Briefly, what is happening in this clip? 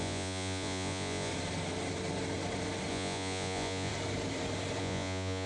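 Light truck's engine running steadily under way, heard from inside the cab as an even, continuous drone mixed with road noise.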